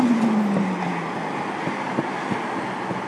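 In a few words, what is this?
car engine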